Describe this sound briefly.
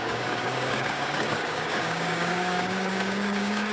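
Countertop blender running at full power, churning a thick smoothie of oats, fruit, seeds and water into a smooth drink.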